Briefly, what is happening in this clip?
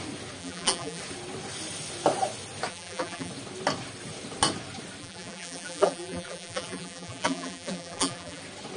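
Bitter gourd being stirred in a pan over the heat.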